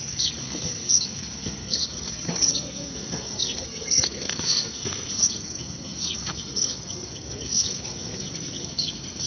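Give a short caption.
Small birds chirping, with many short, high down-slurred chirps scattered irregularly over a faint, thin high-pitched insect-like trill and a low background hum.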